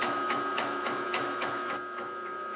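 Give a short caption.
Slitting saw on a small milling machine cutting a slot through a metal lathe banjo.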